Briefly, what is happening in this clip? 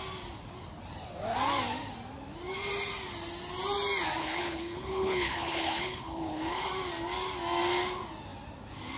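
FPV racing quadcopter's electric motors whining, the pitch wavering up and down with the throttle as it flies the course, and growing louder several times as it passes close. The throttle is capped at 60%.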